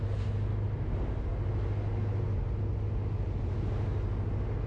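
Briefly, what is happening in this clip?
A boat's engine running steadily with a low, even drone.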